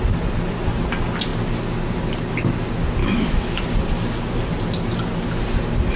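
A person chewing food, eating french fries and a vegan burger, with soft wet mouth sounds and a few light, sharp clicks.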